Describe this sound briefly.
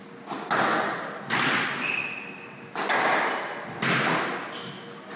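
A squash rally.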